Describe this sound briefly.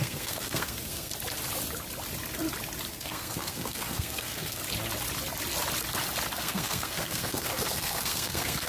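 Water splashing and churning as a harvest net is hauled through a shrimp tank, with many small flicks and splashes from crowded vannamei shrimp jumping at the surface.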